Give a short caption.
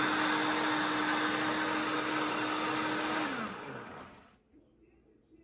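Mondial L-900W Turbo blender motor spinning water in its jar.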